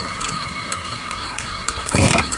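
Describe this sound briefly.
Crickets and other night insects trilling steadily.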